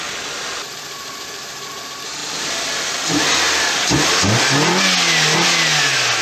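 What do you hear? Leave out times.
Toyota Corolla AE111's 4A-GE 20-valve four-cylinder engine idling and being revved by hand.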